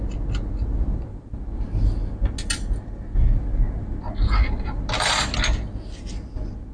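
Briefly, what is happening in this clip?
Light clicks and small metallic clinks of tiny screws and a screwdriver being handled on a desk during laptop disassembly.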